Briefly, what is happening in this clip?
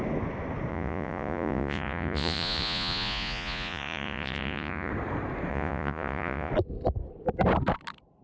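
Loud, continuous rushing of a flooded mountain river's whitewater around a kayak, with wind buffeting the microphone.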